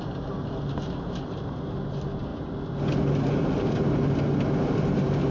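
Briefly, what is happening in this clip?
Cabin noise aboard an Airbus A330-300 taxiing on the ground: a steady low hum from the engines at idle under a rushing noise.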